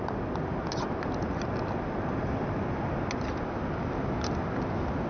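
Dungeness crab boiling in chili sauce in a steel wok: a steady rushing bubble with scattered sharp pops and ticks.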